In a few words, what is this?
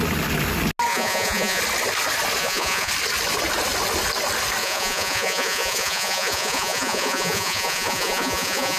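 water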